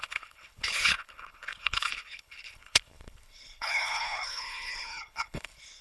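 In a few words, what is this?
bird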